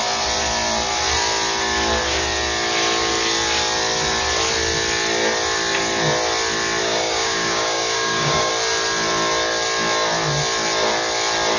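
Electric dog grooming clippers fitted with a #5 blade, running with a steady buzzing hum as they clip through a dog's coat; the blade has just been oiled.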